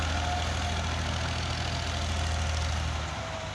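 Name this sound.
tractor engine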